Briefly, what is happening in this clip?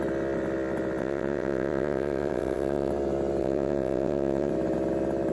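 Small two-stroke engine of a large-scale RC car idling steadily, a constant drone with no revving.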